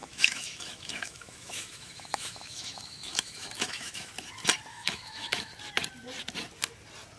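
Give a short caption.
A raw chicken being cut apart on a large upright blade: irregular sharp clicks and knocks as the blade cuts through skin and joints and taps the steel plates.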